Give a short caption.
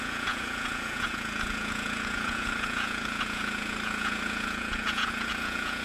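Allis-Chalmers HB-112 garden tractor engine running steadily at working speed, driving a 48-inch Sweepster rotary broom through snow. A few faint ticks come through over the hum.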